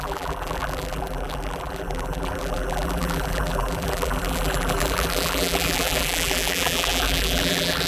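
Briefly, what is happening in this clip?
Steady hiss of tyres on a rain-soaked road over a low rumble, with oncoming vehicles swishing past on the wet asphalt.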